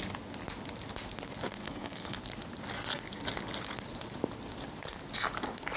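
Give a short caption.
Shells of grilled black tiger prawns cracking and tearing as they are peeled by hand: a dense, irregular run of sharp crackles and snaps.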